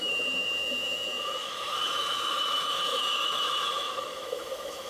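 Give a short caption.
Scuba breathing heard underwater.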